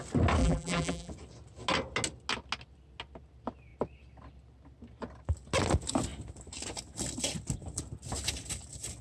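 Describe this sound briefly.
Irregular clicks, knocks and rustling from hands working on parts and wiring at the front of a car, mixed with the handling noise of a handheld phone camera.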